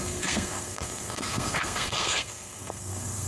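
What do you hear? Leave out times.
Handling noises from a homemade Tesla-style disc turbine being moved about and set in a bench vise: a scatter of light clicks and knocks.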